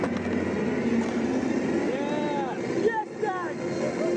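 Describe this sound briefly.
Several people shouting and calling out in the open.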